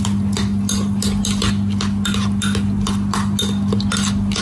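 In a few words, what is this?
spoon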